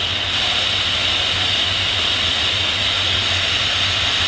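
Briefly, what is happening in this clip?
Steady rush of air over a PIK-20 glider in gliding flight, heard as wind on the outside-mounted camera's microphone: a constant hiss with a low rumble underneath.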